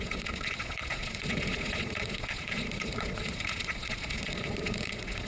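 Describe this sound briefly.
Underwater sea ambience.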